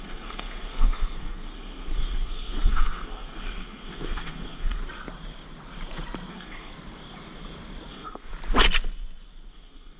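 Insects trilling steadily in a high, even chorus that stops about eight seconds in, with scattered small knocks and one loud, brief rush of noise just after.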